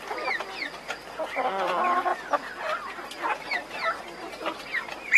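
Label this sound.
chicken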